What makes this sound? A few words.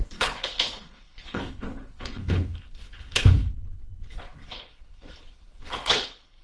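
vacuum cleaner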